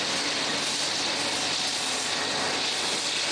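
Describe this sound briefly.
A freight train's coal hopper cars rolling past with steady wheel and rail noise.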